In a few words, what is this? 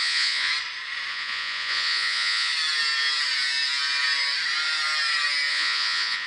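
dog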